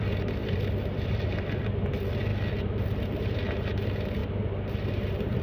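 Electric arc welding on a metal lamp post, the arc crackling steadily over a low hum, with a few short breaks in the crackle.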